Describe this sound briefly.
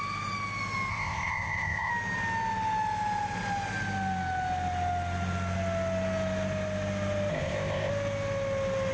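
A fire engine's mechanical siren, heard from inside the cab, winding down slowly.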